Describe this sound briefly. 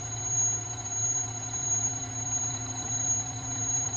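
CNC-converted Sieg Super X3 mill-drill spindle running at about 800 RPM while a lathe tool turns a shallow taper on a 3/8-inch 6061 aluminum bar. A steady high-pitched whine sits over a low machine hum.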